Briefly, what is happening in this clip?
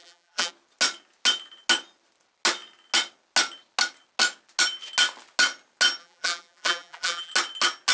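Hand hammer striking a red-hot steel bar on the anvil horn while a scroll is turned.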